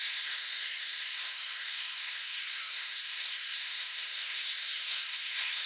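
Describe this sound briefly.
Electric jigsaw sawing through pallet wood.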